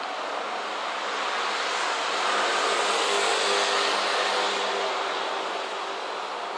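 A KiHa 47 diesel railcar running, heard from on board: a steady rumble of engine and running noise with a low hum, growing louder in the middle and easing off near the end.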